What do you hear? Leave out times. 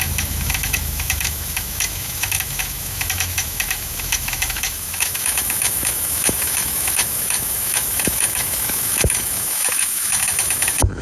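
Brass ball-drive sprinkler running: water spraying, with a fast, irregular ticking rattle from the ball drive as it turns the nozzle.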